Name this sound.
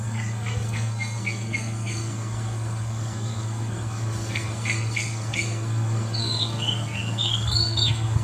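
bird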